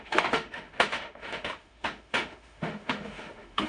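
Quick plastic clicks and knocks, several a second, from the paper tray and its cover on an HP OfficeJet Pro 8135e printer being handled and fitted back into place. A louder clack comes near the end.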